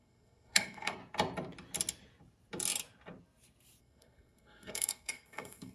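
Ratchet wrench clicking in four short bursts as a nut is run down onto a bolt.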